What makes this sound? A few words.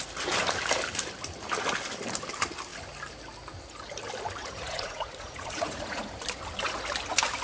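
water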